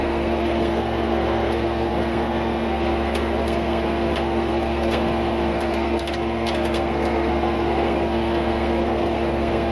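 Tow truck engine running steadily, driving its winch, with a steady whine from the winch drive while it hauls in cable under load. Small scattered ticks sound over it.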